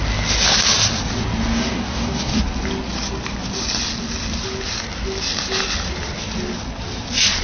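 Thin plastic bag crinkling and rustling as a cat grabs, bites and kicks at it, in faint scattered bursts, with a louder rustle about half a second in and two more near the end.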